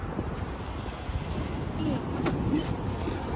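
Outdoor roadway ambience: a steady rumble of passing traffic, with faint voices around the middle and a short louder stretch near the end.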